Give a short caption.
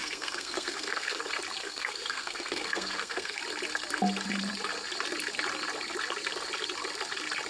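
Running water, a steady splashing trickle.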